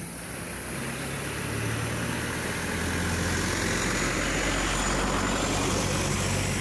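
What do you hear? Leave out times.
Train running on the rails: loud, steady rail noise with a low hum underneath.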